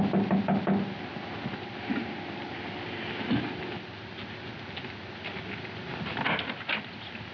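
Knocking on a door: about five quick raps about half a second in. Near the end comes a sharp click and a second one as the door is opened.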